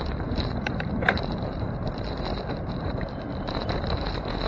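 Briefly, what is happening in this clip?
Rushing wind and tyre noise on a bicycle-mounted camera riding along city streets.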